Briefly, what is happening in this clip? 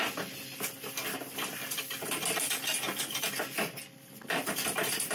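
A dry cloth rag rubbing over a bare steel car door skin, an irregular run of scuffing rubs and light knocks. This is the panel being dried after its rust-remover acid was neutralised with water.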